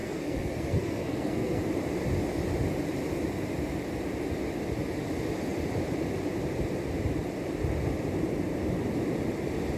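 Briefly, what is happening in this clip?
Sea surf breaking on a sandy beach, with wind rumbling on the microphone: a steady rushing noise with no pauses.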